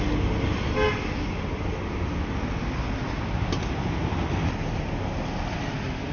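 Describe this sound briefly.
Steady rumble of street traffic.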